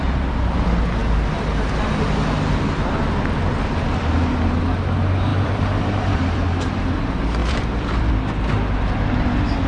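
Street traffic at a junction: cars and a double-decker bus driving past, a steady low engine rumble that grows heavier about halfway through.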